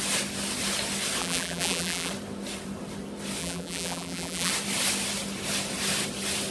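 Thin plastic bags crinkling and rustling as gloved hands twist and wrap a ball of pizza dough, in uneven spurts, over a steady low hum.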